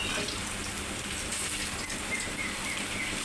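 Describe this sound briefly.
Masoor dal pakoras frying in hot oil in a metal kadai: a steady sizzle, with the scrape and clink of a steel spatula against the pan as the fritters are turned.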